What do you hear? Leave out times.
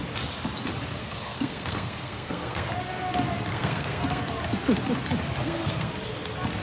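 Basketballs bouncing on a hard court floor, several being dribbled at once.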